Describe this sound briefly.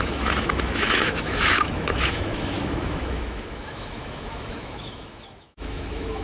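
Plastic clicks and short scraping rasps as the green base of a tube seed feeder is fitted and twisted onto the seed-filled tube, over a low rumble.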